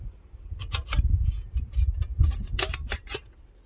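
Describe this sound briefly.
Thin metal plates of an Otzi Gear Spark flat-pack fire grill clinking and scraping as they are slotted together: a string of irregular sharp clicks and taps over a low rumble.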